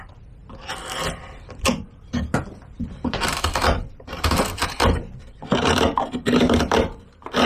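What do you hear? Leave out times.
Hand carving gouge cutting into cottonwood bark: a series of short scraping, shaving strokes, irregularly spaced with brief pauses between them.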